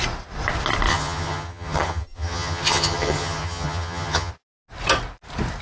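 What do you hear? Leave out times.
Clinks, sharp taps and scraping of metal tools and brake parts being handled, in short bursts that cut in and out.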